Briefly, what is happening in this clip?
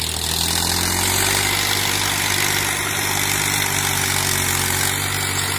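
Diesel tractor engine running under load as it pulls a tine cultivator through the field.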